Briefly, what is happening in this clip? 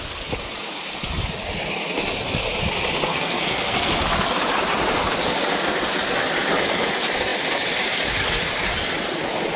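Steady rush of a creek flowing over rocks, with scattered knocks and scuffs from a hiker's hands and feet on the rocks.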